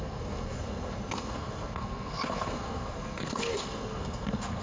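Tennis rally on a hard court: a run of sharp pops from racket strings striking the ball and the ball bouncing on the court, about one every half second to a second, over a quiet stadium crowd.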